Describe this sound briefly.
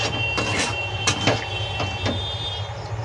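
Metal spatula stirring a watery potato and soya-chunk curry in an aluminium kadhai, scraping and knocking against the pan several times, over a steady low hum.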